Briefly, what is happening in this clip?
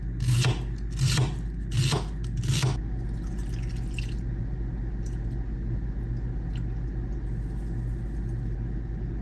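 A knife slicing raw chicken on a plastic cutting board, with light scattered taps and scrapes.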